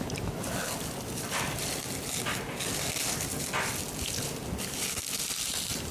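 Plastic cling film crinkling and rustling faintly as butter is rolled and shaped into a log inside it, with a louder stretch of crackly rustling near the end.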